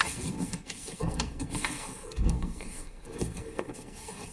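A sheet of paper being handled and folded, with faint scattered rustles and crisp little clicks as fingers slide over it and crease it. A soft low thump comes about halfway through.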